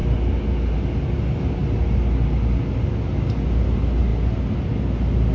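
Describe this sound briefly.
Seibu 30000 series electric train running, heard from the driver's cab: a steady low rumble of wheels on rail.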